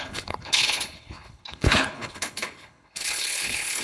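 Hand-cranked winch on a missile loading frame being worked to hoist an RBS-15 missile, with ratchet clicks and gear and pulley noises. A sharp knock comes just before two seconds in, and a second of steady rasping noise comes near the end.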